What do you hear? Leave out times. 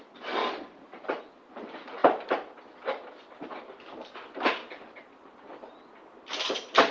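Ratchet tie-down straps being worked to secure a load.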